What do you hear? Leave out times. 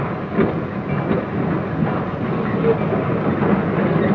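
Railroad freight train moving through a yard: the steady running noise of locomotive and rolling cars.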